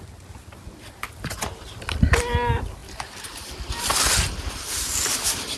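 A single short animal call with a wavering pitch, lasting about half a second, comes about two seconds in. A soft rustle follows a little later.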